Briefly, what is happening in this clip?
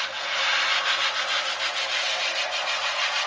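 Narrow water jet from a pressure-washer wand spraying a metal filter screen, a steady hiss as it blasts built-up ink sludge and growth off the mesh.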